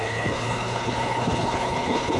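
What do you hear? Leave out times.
Datsun Stanza's engine revving up.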